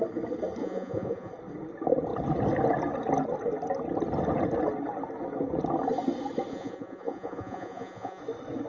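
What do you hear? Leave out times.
Scuba diver breathing through a regulator underwater: a thin hiss on each inhale.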